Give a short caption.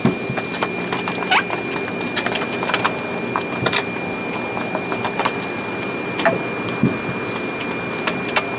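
Aerosol spray can of Krylon ColorMaxx clear acrylic sealer hissing in passes over a tabletop, with scattered light clicks and taps.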